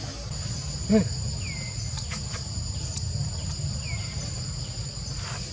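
Steady high drone of forest insects in two tones, the higher one joining about half a second in, over a low rumble. About a second in comes a short low call, the loudest sound, and a few faint falling chirps follow.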